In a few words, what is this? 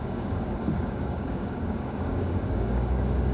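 car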